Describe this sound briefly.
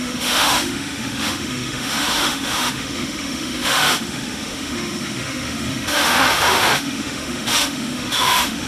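Electric motor running a buffing wheel steadily.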